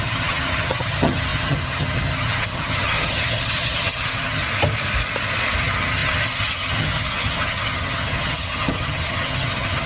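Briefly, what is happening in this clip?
Spiced curry gravy sizzling and bubbling in a frying pan, with scattered knocks and scrapes of a wooden spatula stirring it.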